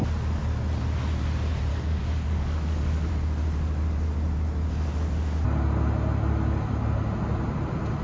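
Commercial lobster boat's engine running under way with a steady low drone, over the rush of wake and wind noise. The sound changes abruptly about two-thirds of the way in and again near the end.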